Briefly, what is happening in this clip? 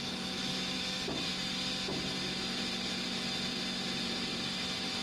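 Sliding-table circular panel saw running steadily while its blade rips along paulownia slab-edge offcuts to edge them into boards.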